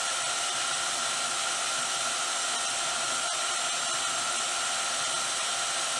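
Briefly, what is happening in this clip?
Vevor portable metal-cutting bandsaw running at its lowest speed setting, its blade slowly cutting through a 10 mm thick, 25 mm wide steel bar under the saw's own weight: a steady whine with high tones that doesn't change.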